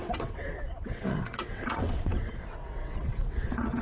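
A few short clicks and rattles from a bicycle being handled and lifted in long grass, amid faint rustling and distant voices.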